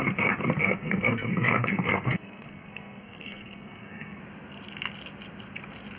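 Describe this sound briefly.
Stone roller grinding cumin seeds on a shil (flat grinding stone).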